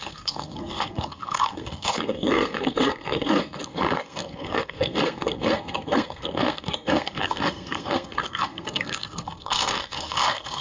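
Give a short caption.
Close-miked crunching and chewing of deep-fried anchovies: a long, dense run of crisp bites and chews.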